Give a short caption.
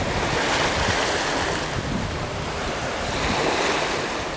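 Steady rushing of wind and choppy sea water.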